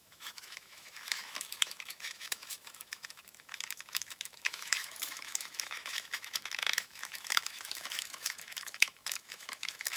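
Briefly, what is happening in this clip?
Folded paper lantern crinkling and rustling in the hands as it is worked onto a fine wire light string.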